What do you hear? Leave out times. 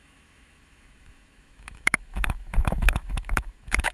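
Mountain bike descending a bumpy dirt single-track: irregular sharp clicks and knocks of the bike and camera mount rattling over the trail.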